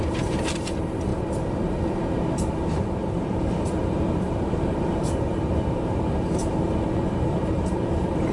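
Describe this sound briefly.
Double-stack intermodal container train rolling past.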